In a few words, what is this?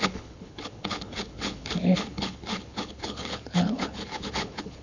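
scrub brush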